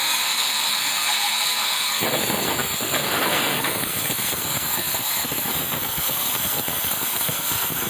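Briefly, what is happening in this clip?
Band sawmill blade cutting lengthwise through a bengkirai hardwood beam: a steady high whine and hiss.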